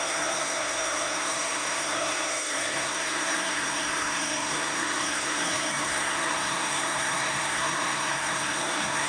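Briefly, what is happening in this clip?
CNC router spindle running at fairly low speed with a single-flute 1/8-inch high-helix end mill cutting 1/4-inch black ABS sheet: a steady whine over a constant hiss of cutting.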